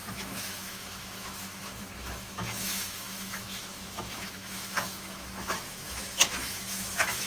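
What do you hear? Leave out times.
Chop suey vegetables and meat sizzling in a nonstick frying pan while a spatula stirs them, with irregular scrapes and clicks of the spatula against the pan.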